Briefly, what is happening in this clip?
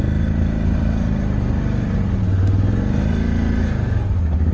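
Can-Am Outlander ATV engine heard from the rider's seat, its revs rising and falling again and again over the rough trail.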